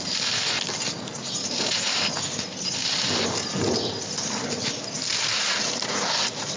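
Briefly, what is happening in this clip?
Hands crumbling and digging through a dry pile of black, grainy, sandy mini blocks, giving a dense, irregular run of crunches and scrapes as the lumps break and the grains pour and trickle.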